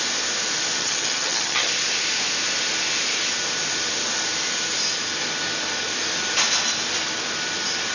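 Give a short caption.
A steady, even hiss with a faint high tone running through it and a few faint clicks scattered across it.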